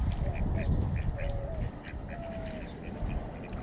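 Ducks quacking in a quick series of short calls, thickest in the first couple of seconds and thinning out after.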